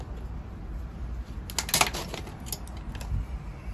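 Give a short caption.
Handling clicks and knocks from multimeter and test leads being picked up and moved.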